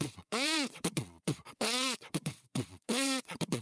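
A man imitating axe chops with his mouth. Each chop is a sharp click or pop followed by a short vocal sound that rises and falls in pitch, three times, about every 1.3 seconds.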